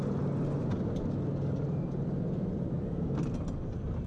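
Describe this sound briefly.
Bobsled roller coaster train on its chain lift, a steady mechanical hum and rattle as it climbs.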